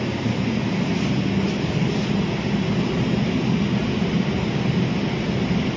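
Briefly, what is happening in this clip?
Steady, even rushing noise with a low hum beneath it and no distinct events.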